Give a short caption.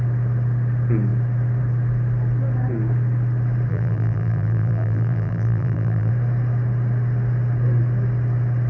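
Steady low hum, with a few faint snatches of a distant voice.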